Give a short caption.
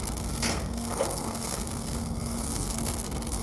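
Gasless flux-cored wire welding arc running continuously with a steady crackling hiss, over a steady low hum.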